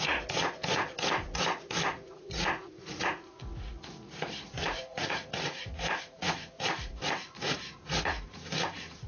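A ceramic kitchen knife chopping an onion on a wooden cutting board: the blade knocks against the board in a steady series of cuts, about three a second. There is a short pause a little before three and a half seconds in.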